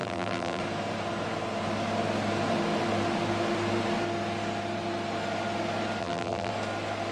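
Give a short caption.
Engine of a mobile boat hoist (travel lift) running steadily as the lift drives across the yard carrying a sailboat in its slings.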